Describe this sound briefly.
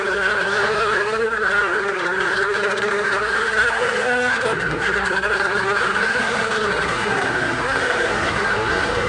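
FPV racing quadcopter's motors and propellers buzzing loudly up close, heard from on board. The pitch rises and falls constantly as the throttle changes through the turns.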